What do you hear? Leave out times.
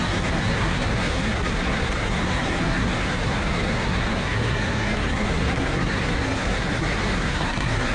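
Heavy wind noise on an uncovered camera microphone at the front of a moving motorcycle, over the steady drone of a Yamaha FZ1's inline-four engine at a constant speed.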